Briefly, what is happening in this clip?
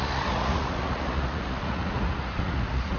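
Wind rushing over the microphone of a camera riding on a moving bicycle, mixed with city street traffic noise.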